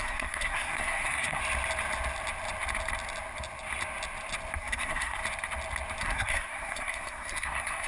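Mountain bike ridden fast on a dirt trail: steady tyre and riding noise with a low rumble of wind on the microphone, broken by frequent small clicks and rattles as the bike goes over bumps.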